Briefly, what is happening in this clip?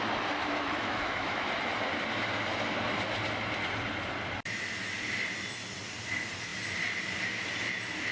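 A 5-inch gauge miniature steam railway train running. It is first heard from on board, with a steady clatter of wheels on the rails.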